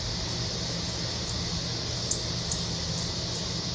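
Steady outdoor background hum and hiss with no distinct event, broken only by two faint clicks a little past the middle.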